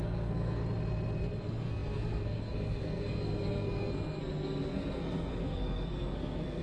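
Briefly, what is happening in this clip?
Freightliner Classic XL semi truck's Detroit Diesel 12.7-litre engine running steadily on the road.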